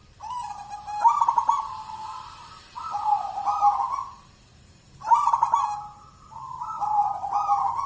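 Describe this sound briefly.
Local Javanese zebra dove (perkutut) singing: repeated phrases of rolling coos.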